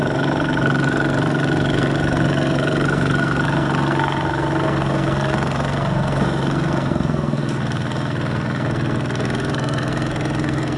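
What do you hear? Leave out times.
Single-cylinder diesel engines of Kubota two-wheel walking tractors chugging steadily under load while hauling trailers of rice sacks through deep mud.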